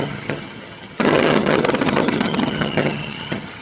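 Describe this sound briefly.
Aerial fireworks display.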